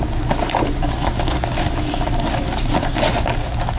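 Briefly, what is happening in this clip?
Gloved hands turning and handling a sealed cardboard box of trading cards: faint, scattered rustles, crinkles and small taps.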